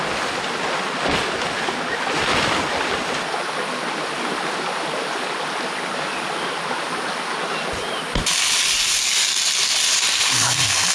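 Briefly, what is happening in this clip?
Hamburger patties sizzling in a frying pan on a portable butane camp stove.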